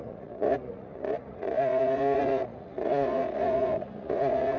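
KTM SX50 minibike's 50cc two-stroke engine revving hard in bursts: a couple of short blips, then high revs held at a steady pitch about two seconds in, a brief easing off, and high revs held again from near the end.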